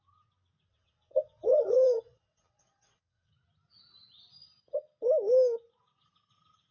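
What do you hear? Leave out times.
Sulawesi black pigeon (white-faced cuckoo-dove) calling.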